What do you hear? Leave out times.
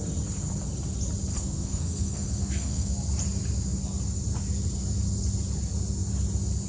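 Steady woodland ambience: an even, high insect chorus over a low rumble.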